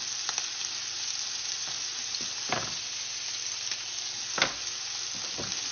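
Raw ground-beef patties sizzling steadily in hot olive oil in a skillet on high heat, with a few short clicks.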